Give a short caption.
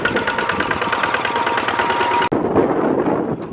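Kubota single-cylinder diesel engine of a two-wheel walking tractor chugging steadily with a rapid even beat while driving through mud.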